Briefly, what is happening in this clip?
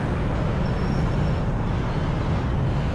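Steady city road traffic: a continuous rumble of passing vehicles.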